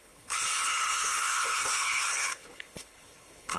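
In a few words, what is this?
fishing reel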